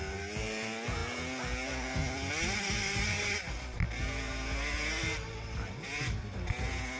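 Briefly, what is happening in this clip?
A 50cc youth dirt bike's small two-stroke engine revving up and down under throttle, its pitch rising and falling as the rider works the track.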